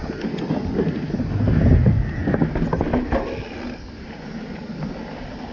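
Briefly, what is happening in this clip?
Riding noise of a mountain bike on a dirt singletrack.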